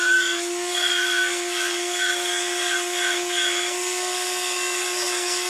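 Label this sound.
power tool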